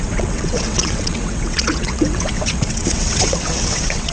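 A hooked trout splashing at the surface in shallow water close to the bank as it is reeled in and landed: many short, irregular splashes and drips over a steady low rumble.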